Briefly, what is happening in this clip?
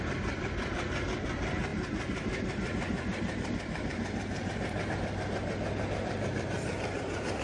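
Diesel locomotive hauling a passenger train, its engine running loud and steady under power as it approaches.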